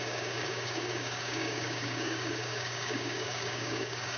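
Boxford metal lathe running steadily with a low hum while a 7 mm twist drill in the tailstock drills into the end of a spinning aluminium bar, with an irregular cutting noise over the hum.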